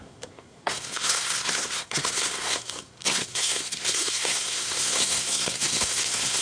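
Plastic bubble wrap crinkling and crackling as hands handle and unwrap it. It starts about half a second in and keeps going, with a brief pause a little past the middle.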